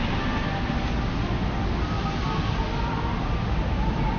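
Rainy city street ambience: a steady wash of traffic and tyres on wet road, with faint high tones coming in about one and a half seconds in.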